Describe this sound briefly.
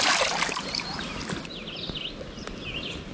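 Northern pike thrashing and splashing at the water's surface as it is brought to hand. There are several sudden splashes.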